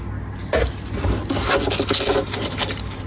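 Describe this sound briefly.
Objects being taken out of a car's plastic glove box by hand.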